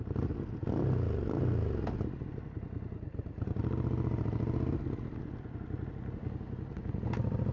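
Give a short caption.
Ducati Scrambler Nightshift's 803 cc air-cooled L-twin, breathing through a Zard Zuma slip-on exhaust, idles with a few short throttle blips.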